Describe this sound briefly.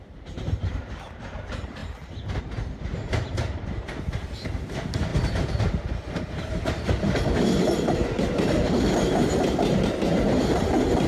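A New York City Subway train passing close by on an open-air track, its wheels clattering rapidly over the rail joints.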